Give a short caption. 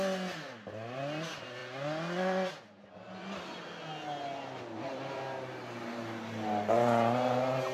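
Lancia 037 Group B rally car's supercharged four-cylinder engine at full throttle on three passes. The pitch climbs in long sweeps and drops sharply at each upshift, with short lifts off the throttle between.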